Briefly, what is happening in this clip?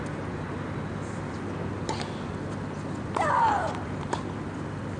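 Outdoor tennis-court ambience with a steady low background hum, broken by a few sharp, single tennis-ball hits.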